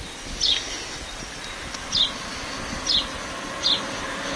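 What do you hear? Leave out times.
A small bird chirping outdoors.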